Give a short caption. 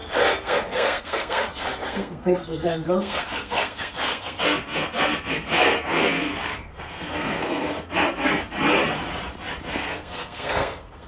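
Metal jar lid and pencil being slid around the edge of a template on a sheet of 3 mm plywood: a scraping rub of pencil and lid on wood, in runs of short strokes with brief pauses between them.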